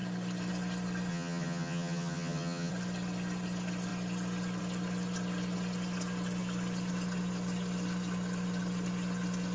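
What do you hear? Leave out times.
Reef aquarium sump and plumbing.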